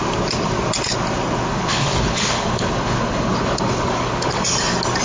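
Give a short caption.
Small metallic clicks and light clinks from a rotary-tool mandrel, its screw and a thin diamond cutting disc being handled and fitted together by hand. The clicks are scattered.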